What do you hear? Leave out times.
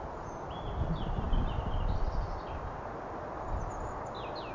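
Steady, even rumble of a Boeing 777's jet engines on final approach to land.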